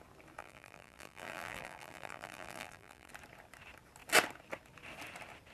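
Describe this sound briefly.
Clear plastic wrap crinkling and rustling as hands peel it off a keyboard.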